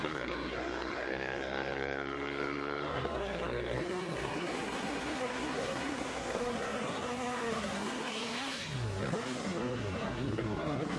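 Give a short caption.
Sportbike engine revved up and held at high revs while the rear tyre spins in a burnout.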